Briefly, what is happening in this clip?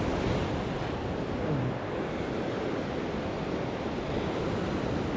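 Sea surf breaking and washing over a rocky shoreline, a steady rush of waves, with wind buffeting the microphone.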